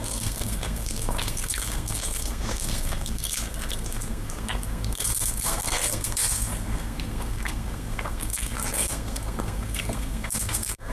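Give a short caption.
Close-miked eating: a woman chewing and biting mouthfuls of curd rice and fried vegetables eaten by hand, with irregular mouth clicks and occasional crunches, louder in stretches.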